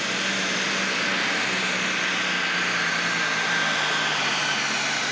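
Allis-Chalmers D21 super stock pulling tractor's 426-cubic-inch engine running flat out under full load as it drags the weight-transfer sled, a loud steady roar with a thin high whine over it. The engine's pitch sags slightly near the end.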